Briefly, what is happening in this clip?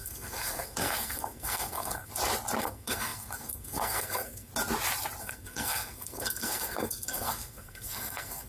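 Bare hands tossing and squeezing seasoned blanched chwinamul (aster greens) in a stainless steel bowl: faint, irregular rustling of wet greens with small soft clicks.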